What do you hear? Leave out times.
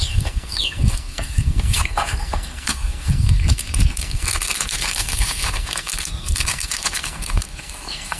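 Spice powder being shaken from plastic packets onto a steel plate.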